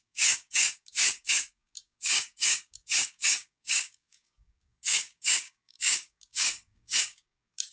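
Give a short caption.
Aerosol spray-paint can spraying black paint onto a small rifle part: one longer hiss.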